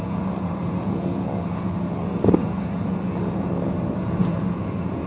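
StuG assault gun's engine idling steadily, with a short sharp knock about two seconds in.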